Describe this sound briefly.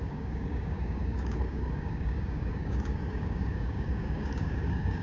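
Covered grain hopper cars of a BNSF freight train rolling past: a steady rumble of steel wheels on rail.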